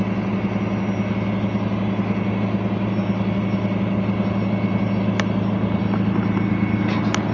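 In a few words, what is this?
truck engine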